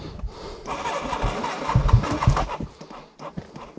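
Enduro dirt bike engine being started: it fires about a second in and runs unevenly for a couple of seconds, then drops back.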